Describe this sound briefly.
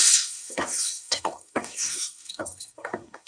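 Hot oil tempering of mustard seeds and green chillies hissing briefly as it hits a steel bowl of yogurt.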